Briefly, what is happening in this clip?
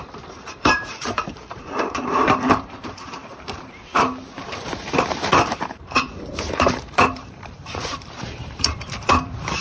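Objects being handled: irregular sharp knocks and clicks with rustling in between, like gear or dishes being set down and moved.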